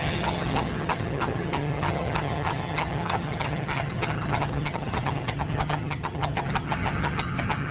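Hooves of a pair of carriage horses clip-clopping on a paved road in a fast, even run of sharp clops, over a steady low rumble.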